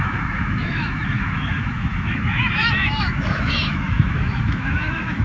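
Geese honking in quick series: a run of calls about two and a half seconds in, a shorter one about a second later and another near the end, over a steady low outdoor rumble.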